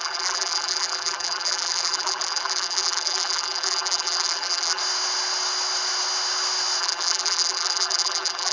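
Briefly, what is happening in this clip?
DCK KDJZ03-13 cordless brushless drill running steadily in its low speed setting, a 7 mm metal twist bit slowly cutting into steel plate about 1 cm thick.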